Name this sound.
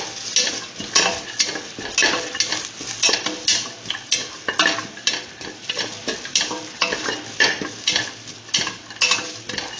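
stirring pot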